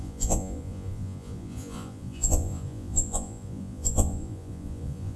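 Four sharp, faint clicks spread over a few seconds against quiet room tone: the buttons of a handheld presentation remote being pressed as the slides are advanced.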